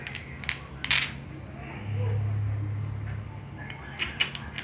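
Small metallic clicks and clinks of a screwdriver and tiny screws as the cap of a motorcycle's brake master cylinder reservoir is screwed back down, in clusters near the start, about a second in and near the end. A low hum sounds for a second or so in the middle.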